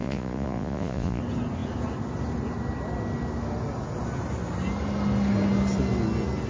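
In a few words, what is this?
model airplane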